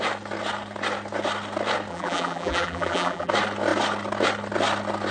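Hand-held Golden Retriever drywasher being shaken back and forth, its load of gravel and sand rattling over the riffles at about three to four strokes a second. Bearing weights inside give each stroke a jarring kick to drop the gold. The shaking stops at the very end.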